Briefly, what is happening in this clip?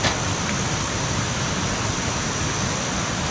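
Steady rushing of a mountain stream.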